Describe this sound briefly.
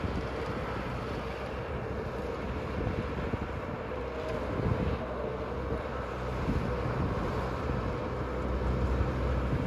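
Engine of rice-harvesting machinery running steadily.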